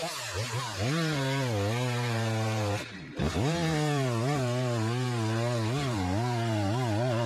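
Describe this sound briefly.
Gasoline chainsaw cutting through the base of a standing tree to fell it. The engine runs at full throttle under load, its pitch wavering as it works through the wood, and it drops off briefly a few times before picking up again.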